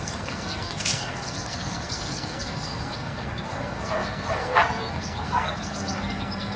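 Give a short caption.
A dog barking a few times against steady outdoor background noise.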